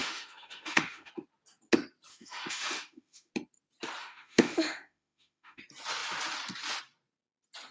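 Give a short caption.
Plastic wrapping on a toy package crinkling and tearing in irregular bursts as fingers pick at its tear strip, with small clicks in between.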